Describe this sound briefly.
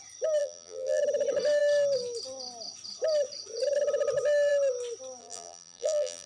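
Ringneck doves (burung puter) cooing.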